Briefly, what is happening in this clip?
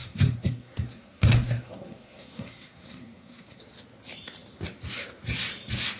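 Hands rounding soft bread dough into a ball on a floured counter.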